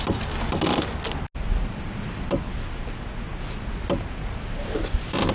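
Scattered sharp clicks and knocks of fishing gear being handled in a plastic canoe, as hands work a hook free of the landing net, with a brief dropout about one and a half seconds in and a few single knocks after it.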